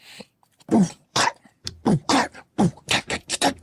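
A man beatboxing a drum beat with his mouth: a quick, rhythmic run of vocal kick and snare sounds starting about a second in.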